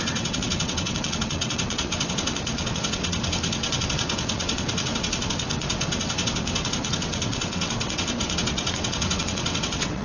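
Hitec HSR-1425CR continuous-rotation servo spinning a GoPro camera mount: a steady gear whir made of rapid, even ticks. It cuts off near the end as the servo stops.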